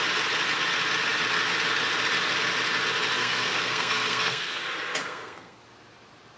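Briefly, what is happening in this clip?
Metal lathe running steadily.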